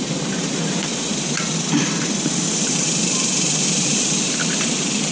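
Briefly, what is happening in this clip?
Hand caulking gun clicking as its trigger is squeezed to push roofing mastic into nail holes along the wall flashing: a few single clicks early.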